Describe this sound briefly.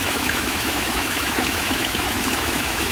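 Several thin streams of water falling from mossy rocks into a shallow pool, a steady trickling and splashing.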